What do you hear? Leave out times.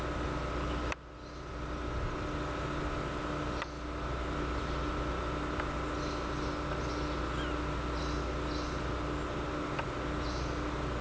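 Steady low background hum with a couple of faint steady tones, and short high chirps repeating in little runs.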